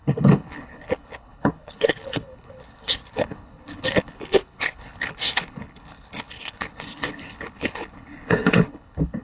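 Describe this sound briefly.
Scissors snipping and handling of fabric, with the cloth rustling as it is folded and smoothed flat on a wooden board. A few sharp knocks on the board stand out.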